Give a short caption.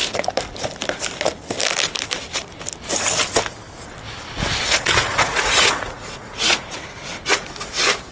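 Irregular rustling, clicks and clatter of handling: white coaxial cable being pulled off a plastic spool and uncoiled.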